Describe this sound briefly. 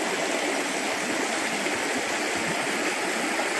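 Shallow river rippling and splashing over stones that break the surface at low water: a steady rushing babble of flowing water.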